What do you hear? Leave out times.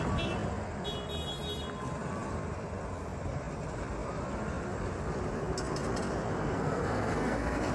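Street traffic noise with a low rumble.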